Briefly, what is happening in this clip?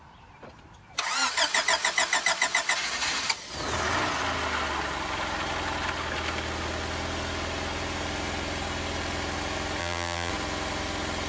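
An older Honda four-cylinder engine cranked by its starter on a jump-starter booster pack, its own battery being dead.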